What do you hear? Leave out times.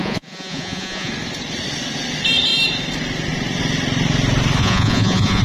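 City street traffic: cars and motorbikes passing steadily.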